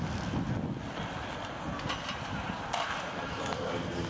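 Outdoor stadium ambience: a steady low rumble and hum of distant voices, with a few sharp clicks about three seconds in.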